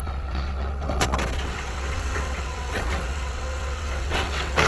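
Cat 316F excavator's diesel engine running steadily under hydraulic load, with sharp cracks about a second in and louder cracking just before the end as the bucket pushes against a pine tree.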